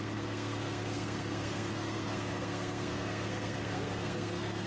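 Steady mechanical hum of a running machine, with a few low tones held unchanged throughout.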